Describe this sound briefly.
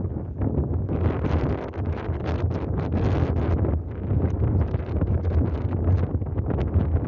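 Wind buffeting the microphone on the open deck of a moving car ferry, in gusts that rise and fall unevenly, over a steady low rumble from the ship.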